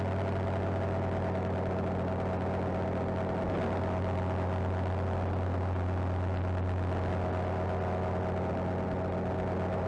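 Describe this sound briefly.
Parajet Zenith paramotor's two-stroke engine and propeller running steadily at a constant pitch, very loud at the microphone.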